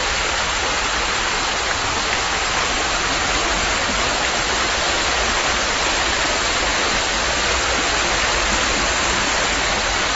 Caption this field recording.
short walk around fountain at Novi trg, Ljubljana. water sounds reflecting on things and walls around the fountain. weekday morning, not many people around. (Sony PCM D50, DPA4060)